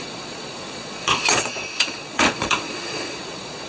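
Light clinks and knocks of a small driver and hardware while a back plate is screwed onto a drone frame: a short cluster about one and a half seconds in, then two sharp clicks near two and a half seconds.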